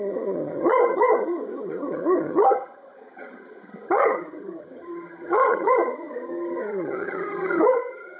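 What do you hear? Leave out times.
A dog howling along with a wolf pack.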